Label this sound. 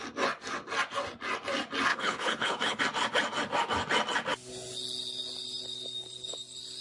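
metal file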